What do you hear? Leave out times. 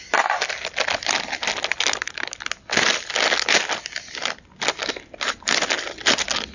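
Clear plastic bag crinkling and crackling as gloved hands grip, squeeze and shift it, in many short irregular rustles.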